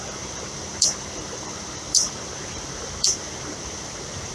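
Three short, sharp, high clicks about a second apart, over a faint steady hiss.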